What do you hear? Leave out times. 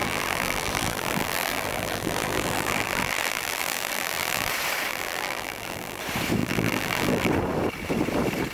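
Wind buffeting the camera's microphone while skiing downhill, over the hiss of skis sliding on packed snow.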